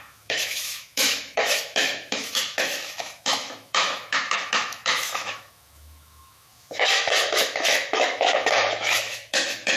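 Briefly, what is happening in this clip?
A utensil clinking and scraping against a mixing bowl and metal cake pan while chocolate cake batter is emptied into the pan.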